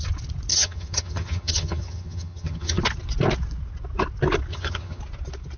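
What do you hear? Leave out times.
Handling noise from Meta Quest 3 controllers being pressed into rubber knuckle-grip covers: scattered plastic clicks, taps and rubbing.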